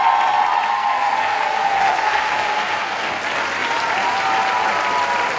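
Live studio audience applauding steadily as a dance routine ends, with cheering voices held over the clapping.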